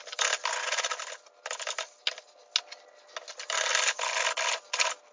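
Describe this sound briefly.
Jack plane taking shavings off a bandsawn stool-leg taper held in a vise.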